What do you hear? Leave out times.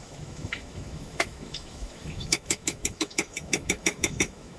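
A metal fork clicking against a metal pan: a few scattered clicks.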